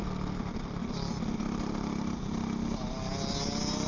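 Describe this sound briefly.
Briggs & Stratton LO206 single-cylinder four-stroke kart engine running hard on track, heard from the driver's seat. Its pitch rises again and again as the kart accelerates out of the corners and drops back when he lifts off.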